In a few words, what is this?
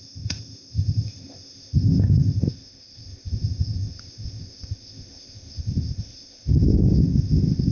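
wind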